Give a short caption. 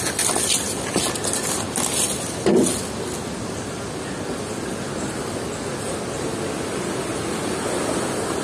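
Wooden beehive parts being handled.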